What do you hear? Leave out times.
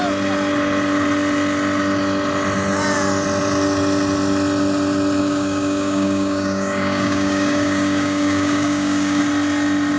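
Speedboat's outboard motor running at a steady speed under way, a constant drone over a rush of wind and water.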